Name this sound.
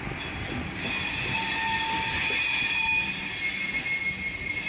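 train wheels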